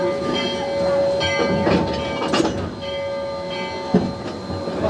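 Steam locomotive No. 40 standing at rest, hissing steam with a steady whine and a few short, sharp noises.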